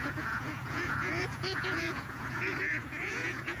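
A large flock of domestic ducks, around a thousand birds, calling continuously with many short, overlapping quacks.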